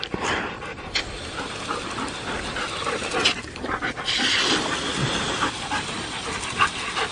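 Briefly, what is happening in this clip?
A German Shepherd panting while a garden hose spray nozzle hisses steadily.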